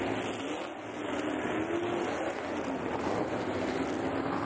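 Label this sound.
race car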